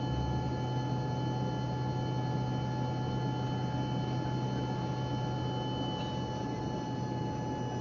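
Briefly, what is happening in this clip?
Steady cabin drone of an Embraer ERJ-145 in its climb after takeoff, from its two rear-mounted Rolls-Royce AE 3007 turbofans. It is a constant low hum with a steady whine above it, unchanging throughout.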